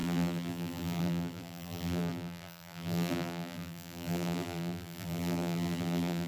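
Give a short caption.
V8 engine of a Mitsubishi Space Wagon van running loud through its newly built 4-inch exhaust with a flat muffler, with light revs as the van creeps forward.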